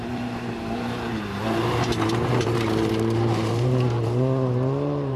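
Rally car engine revving hard on a loose dirt stage. It gets louder about one and a half seconds in, its pitch dipping and then climbing and wavering as the throttle is worked. Dirt and gravel spatter under the tyres as it slides through the bend.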